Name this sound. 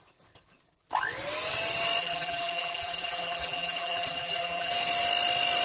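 hand mixer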